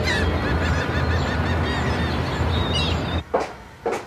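Gulls calling over a steady low rumble. The ambience cuts off abruptly near the end, followed by a single knock.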